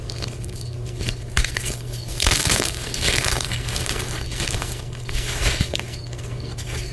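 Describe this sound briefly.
Blue-dyed gym chalk blocks crushed and crumbled by hand into powder: a run of soft crunching and crumbling.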